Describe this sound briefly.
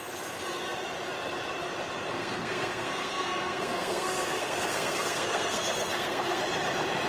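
A passenger train passing at speed.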